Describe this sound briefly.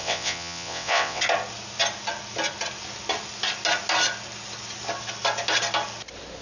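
Rice frying and sizzling on a Blackstone steel griddle top, with irregular scrapes and clacks of a metal spatula as it is stirred and turned.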